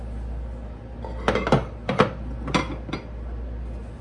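Baking dishes clattering as they are handled and set down on the counter: a quick run of about six sharp clinks and knocks over two seconds, starting about a second in.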